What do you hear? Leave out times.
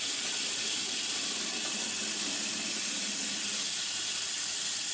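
Kitchen tap running in a steady stream over wild leeks and into a stainless steel sink bowl as they are rinsed by hand.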